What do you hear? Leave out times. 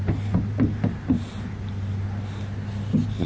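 Children's footsteps running on a wooden footbridge and boardwalk deck.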